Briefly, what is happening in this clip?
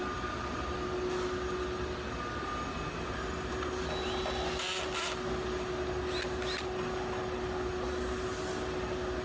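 Steady machine hum holding one constant tone.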